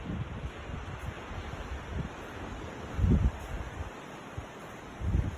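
Wind buffeting a phone's microphone in irregular low gusts over a steady outdoor hiss, with the strongest gust about three seconds in and another near the end.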